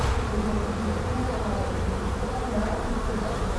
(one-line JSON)
{"date": "2011-07-12 16:53:00", "description": "Florac, Bees & Radio on a balcony.\nAfter the 15 km walk.", "latitude": "44.33", "longitude": "3.59", "altitude": "550", "timezone": "Europe/Paris"}